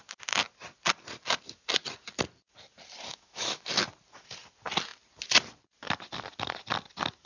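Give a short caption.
Rapid, repeated scraping strokes as a blade saws through a sneaker's sole and upper, with hands rubbing the shoe's fabric and suede. There are a few short pauses.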